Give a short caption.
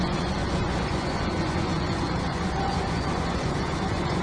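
Caterpillar C7 7.2-litre inline-six turbo diesel of a Chevrolet C8500 bucket truck idling steadily, with a deep low rumble.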